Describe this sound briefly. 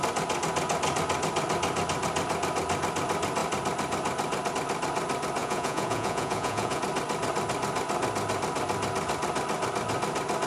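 CNY E900 portable embroidery machine stitching a design, its needle running at a fast, even rhythm.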